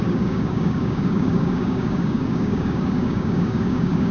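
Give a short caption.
A steady, unchanging low rumble of machinery noise, with no breaks or changes in level.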